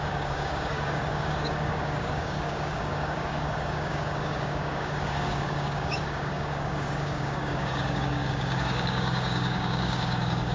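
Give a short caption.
Diesel engine of heavy earthmoving machinery running.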